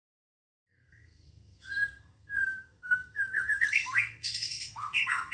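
White-rumped shama (black-tailed murai batu) singing: a few clear whistled notes, then a quickening run of rising notes and fast, harsh high-pitched phrases.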